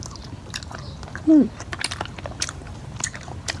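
Children chewing gummy candy with the mouth close to the microphone: quiet, scattered wet clicks and smacks.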